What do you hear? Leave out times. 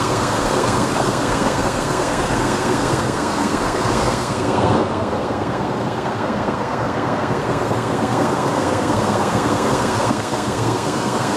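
Steady rushing of fast-flowing water in a small concrete-edged ditch, churning close to the microphone.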